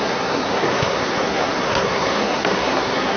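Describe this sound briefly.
Small mountain stream running steadily over rocks and small cascades.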